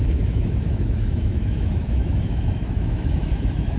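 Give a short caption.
Double-stack intermodal freight train's loaded well cars rolling past: a steady, heavy rumble of steel wheels on rail.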